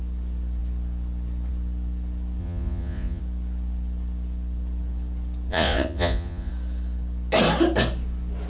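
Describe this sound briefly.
Steady electrical hum.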